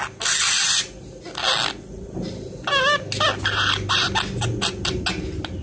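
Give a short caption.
Budgerigar chattering quietly to herself: a string of soft clicks and scratchy, hissy sounds.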